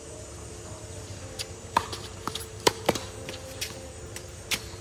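Tennis ball struck by rackets and bouncing on a hard court during a short rally: a string of sharp pops starting about a second in, the loudest between about one and a half and three seconds in, over a steady low hum.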